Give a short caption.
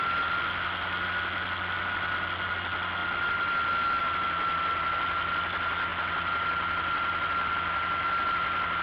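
Vintage farm tractor engine running steadily under way, heard from aboard the tractor.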